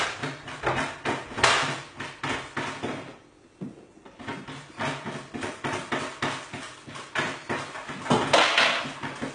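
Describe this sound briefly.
Wooden kitchen cabinet doors knocking and banging.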